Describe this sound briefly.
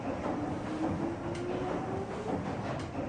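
A paddle steamer's 1946 Rankin & Blackmore triple-expansion steam engine running under way: a steady mechanical clatter.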